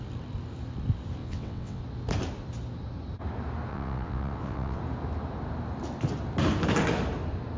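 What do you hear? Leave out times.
BMX bike during flatland practice on pavement: a sharp knock.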